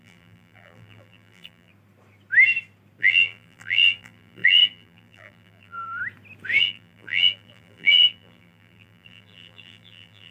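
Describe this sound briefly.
Grey francolin call.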